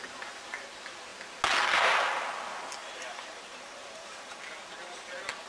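A starter's pistol fires once about one and a half seconds in: a single sharp crack with a ringing tail that fades over about a second, starting a sprint race.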